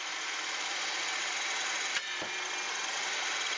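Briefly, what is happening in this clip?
Table saw switched on.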